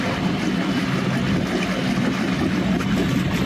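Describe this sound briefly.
A sailboat's diesel engine running steadily while motoring, with the rush of wind and water.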